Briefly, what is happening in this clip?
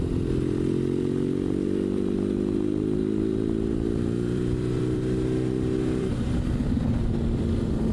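BMW R1200GS boxer-twin engine under way.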